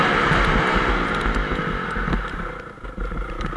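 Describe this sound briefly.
2014 Honda CRF 250 dirt bike's single-cylinder four-stroke engine, heard onboard, revving hard and backing off over and over as it is ridden around a motocross track.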